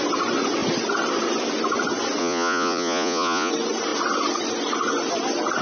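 An animal's short trilled call, repeated about one and a half times a second, over a steady high hiss.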